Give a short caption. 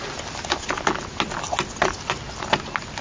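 Hens pecking oatmeal from a shallow dish, their beaks striking it in sharp, irregular taps.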